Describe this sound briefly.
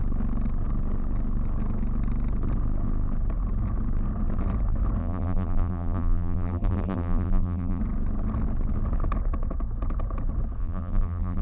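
A 250 cc quad (ATV) engine running loudly while riding.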